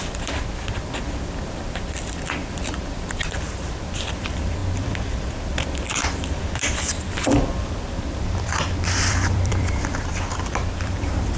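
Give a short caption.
Small pieces of paper and card being handled and pressed down on a crafting mat: scattered light clicks, taps and paper rustles.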